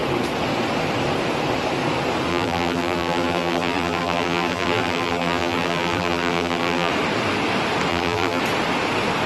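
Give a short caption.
Steady rush of fast-running stream water, an even unbroken wash of noise, with a few faint ticks over it.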